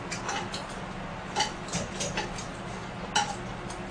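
Oil and duck fat crackling in a hot frying pan of smoked duck slices: irregular small pops and clicks over a faint sizzle, with two louder clicks about one and a half and three and a half seconds in.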